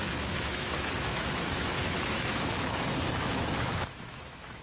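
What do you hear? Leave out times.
Car driving on an unpaved, dusty road.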